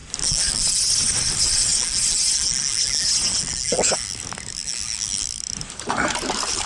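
Spinning reel ratcheting while a hooked smallmouth bass is played in, a fast high buzz that runs for about four seconds and then fades, with a knock about four seconds in.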